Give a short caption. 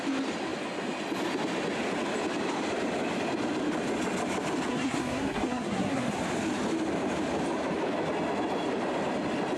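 Freight train cars, mostly tank cars, rolling past at speed, with a steady rumble and wheels clicking over the rail joints.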